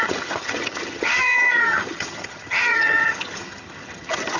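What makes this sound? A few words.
kitten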